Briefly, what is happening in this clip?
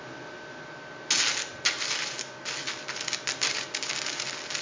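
Stick-welding arc from a Forney Easy Weld 100 ST turned down to about 50 amps with a 1/8-inch 7014 rod.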